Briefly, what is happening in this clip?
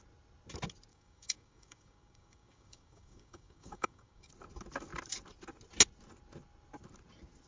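Irregular sharp clicks and snips of hand tools working on wiring: wire cutters trimming wires and a crimping tool closing on Molex crimp pins, with a couple of short stretches of wire and tool rustling.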